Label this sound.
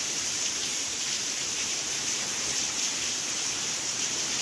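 rain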